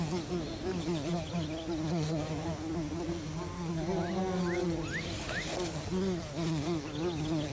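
A flying insect, a fly or bee, buzzing close to the microphone, its pitch wavering up and down as it moves. A few short rising chirps sound about halfway through.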